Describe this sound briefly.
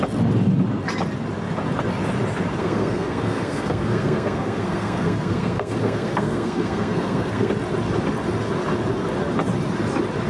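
Volk's Electric Railway car running along the narrow-gauge track, a steady electric-train rumble of wheels on rail with faint clicks over the rail joints.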